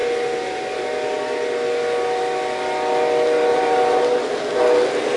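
The sound system of an MTH Union Pacific SD70ACe model diesel locomotive sounding its multi-chime horn. There is one long blast, then a short one about four and a half seconds in. After the short blast the locomotive's running and rolling noise grows louder as it draws close.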